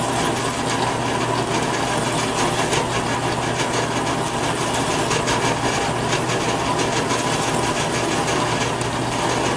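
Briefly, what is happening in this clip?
Drill press running steadily as a twist drill cuts into 1144 Stress-Proof steel under Anchorlube cutting fluid: a constant motor hum with a steady cutting noise.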